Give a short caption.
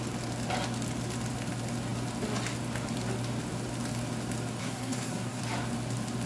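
Fried rice sizzling in a stainless-steel frying pan while a wooden spoon stirs and folds it, with a few sharp knocks of the spoon against the pan along the way.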